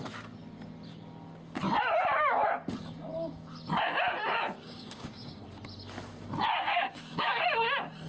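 Gordon Setter puppies yelping and whining in about five short bouts, each a high call that wavers up and down in pitch, the last one sliding downward.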